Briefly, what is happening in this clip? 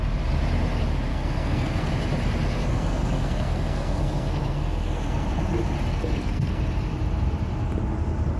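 Heavy diesel engines of a dump truck and excavator running with a steady low rumble.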